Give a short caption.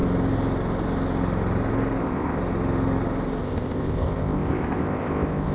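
STIHL RT 5097 ride-on mower running steadily as it drives across grass. Its engine note swells and eases a little over and over as the load changes.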